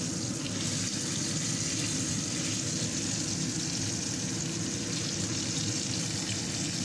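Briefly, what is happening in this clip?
Steak sizzling in a hot frying pan, a steady spitting fry.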